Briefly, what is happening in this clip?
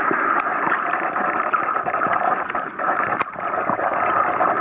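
Underwater ambience picked up by a camera held under the surface.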